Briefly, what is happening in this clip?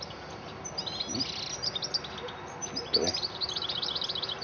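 European goldfinches singing.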